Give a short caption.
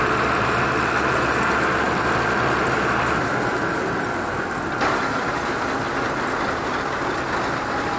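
Combine harvester running steadily at working speed, engine and machinery loud and even.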